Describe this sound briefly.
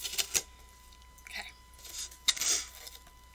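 Cardboard shipping box and its contents being handled: scattered rustles and a few light knocks and clicks as boxed figures are moved about, over a faint steady tone.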